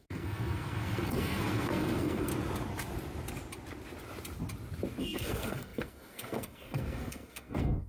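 Clicks and knocks of someone climbing into a Maruti Suzuki Celerio's driver's seat, with handling rustle over them. The car door shuts with a heavy thump near the end.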